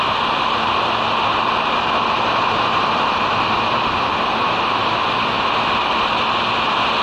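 Steady, even rushing noise with a faint low hum, picked up by an outdoor nest camera's microphone; no eagle calls.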